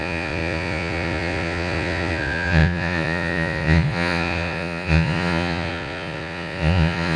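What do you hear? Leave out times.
Nissan Titan XD's 5.0-litre Cummins V8 turbo-diesel revved in place through a new 4-inch exhaust, with its emissions equipment deleted and the engine tuned.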